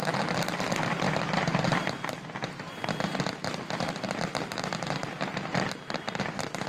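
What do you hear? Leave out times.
Aerial fireworks finale.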